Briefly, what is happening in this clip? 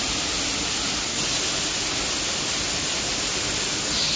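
Waterfall rushing: a steady rush of water pouring over rocks.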